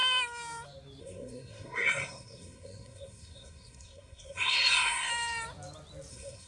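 Kitten meowing three times: a long meow right at the start, a short rising one about one and a half seconds in, and another long meow about four and a half seconds in.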